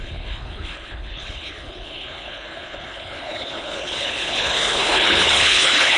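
Kingtech K45 jet turbine of a radio-controlled A-10 Warthog model, a steady rushing jet sound that grows louder as the model makes a low pass, loudest about five to six seconds in.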